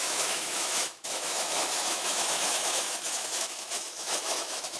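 Plastic roasting bag crinkling and rustling as hands press and knead it, the bag filled with cut vegetables in cream. There is a brief pause about a second in.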